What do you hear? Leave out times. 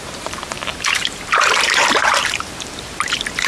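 Hands splashing and sloshing through shallow muddy water, groping in the mud, in irregular bursts with short pauses between.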